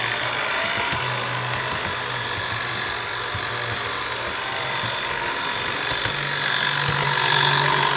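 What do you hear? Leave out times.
Model Sprinter railcar running on the track.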